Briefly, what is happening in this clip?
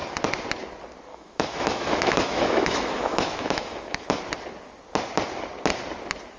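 Aerial fireworks display.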